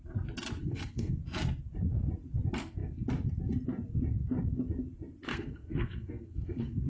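Handling noise from a charging cable being fitted between a plastic solar camping lantern and a small feature phone: irregular clicks, knocks and rubbing, with a low rumble under them.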